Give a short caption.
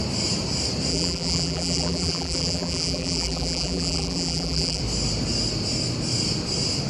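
Steady high-pitched insect chirring that pulses evenly and runs on without a break.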